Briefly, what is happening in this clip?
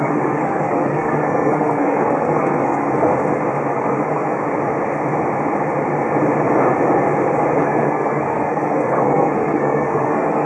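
Steady running noise of the Super Kamui limited express, an electric train at speed, heard inside the passenger car.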